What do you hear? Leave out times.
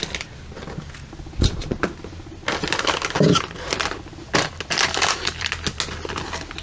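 Plastic packaging crinkling and product boxes and bottles being handled and set down on a table, in scattered rustles and clicks.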